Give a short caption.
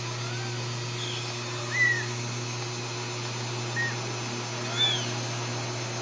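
Young Ragdoll kittens mewing.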